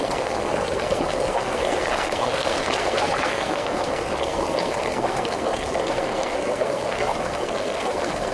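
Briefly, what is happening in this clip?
Steady trickle of running water, as in a bath ambience, going on evenly with a few slightly louder swells.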